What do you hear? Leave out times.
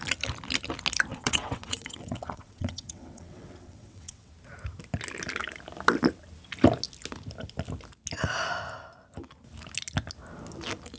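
Close-miked chewing of raw tuna sashimi: a constant run of soft wet mouth clicks and smacks.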